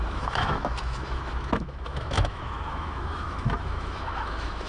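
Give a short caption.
Knocks and thumps as a police car's boot is handled and red-and-white traffic cones are taken out.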